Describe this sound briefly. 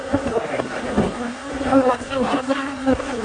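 A swarm of agitated Africanized honey bees (killer bees) buzzing in a dense, steady drone.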